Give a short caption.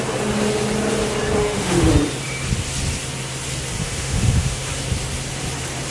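Steam locomotive hissing steam, with occasional knocks and clangs.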